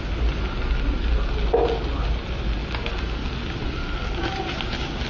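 Shredded chicken filling sizzling in a metal pan while being stirred with a spatula. A single sharp clank of the spatula against the pan comes about two seconds in.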